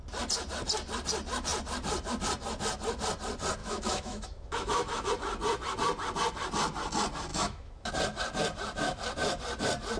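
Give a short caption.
Hand saw cutting through wood in quick back-and-forth strokes.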